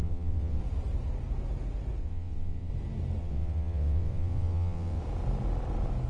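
A deep, steady rumble made of low droning tones that shift in pitch a few times.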